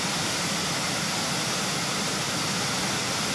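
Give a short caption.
A waterfall pouring into a stream: a steady, unbroken rush of falling water.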